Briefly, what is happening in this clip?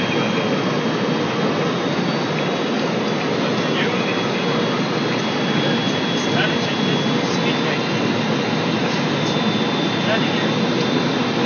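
Steady drone of a small airplane's cockpit in flight: engine and airflow noise, unchanging throughout.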